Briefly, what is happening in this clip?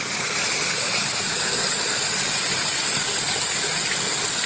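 Shallow rocky stream flowing steadily over and between boulders, water splashing through small cascades in an even rush.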